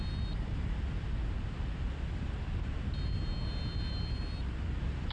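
Airflow buffeting the microphone during a paraglider flight, a steady low rumble. A faint high, steady double tone sounds for about a second and a half midway, and a few sharp clicks come near the end.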